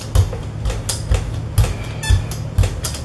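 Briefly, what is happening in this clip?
Rubber brayer rolled back and forth over acrylic paint on a gel plate, making a rapid, irregular run of sticky clicks and crackles as it lifts off the excess paint.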